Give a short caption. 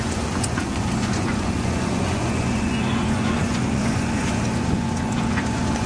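Sailboat under engine: a steady low hum from its inboard engine running at a constant speed, over a haze of water and wind noise.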